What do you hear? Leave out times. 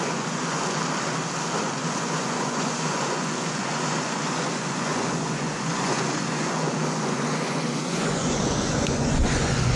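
Wind gusting on the microphone in stretches over a steady outdoor hiss, with a few brief clicks.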